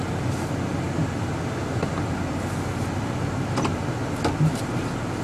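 2013 Range Rover heard from inside the cabin: a steady low hum of engine and road noise, with a few light clicks about one and a half, three and a half and four and a half seconds in.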